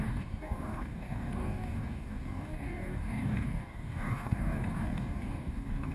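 Sea kayak paddling on choppy water: paddle blades dipping and splashing, with water slapping against the hull. Wind rumbles on the microphone underneath.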